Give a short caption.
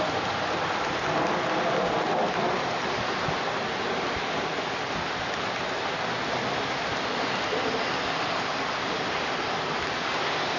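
Steady rain falling during a thunderstorm.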